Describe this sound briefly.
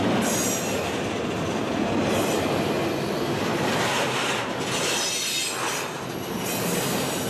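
Double-stack intermodal container train rolling past at close range: a steady rumble and clatter of steel wheels on rail, laced with high-pitched wheel squeal.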